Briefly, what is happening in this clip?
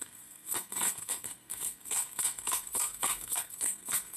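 A deck of oracle cards being shuffled by hand, overhand style.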